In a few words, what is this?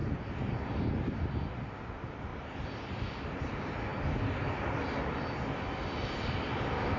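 jet engine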